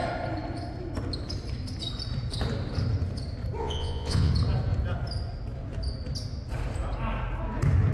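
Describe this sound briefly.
Basketball game in a large gym: a ball bouncing on a hardwood court, with players' voices calling out and the echo of the hall.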